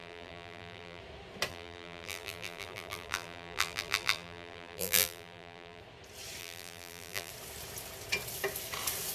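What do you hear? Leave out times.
Spatula clicking and scraping against a frying pan on a gas stove.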